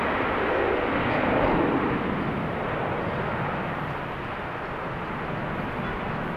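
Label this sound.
jet airliner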